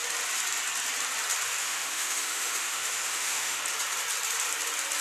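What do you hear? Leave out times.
KATO E259 series Narita Express model train running on its track: a steady high-pitched mechanical whirr and clatter from its motor, gears and wheels on the rails.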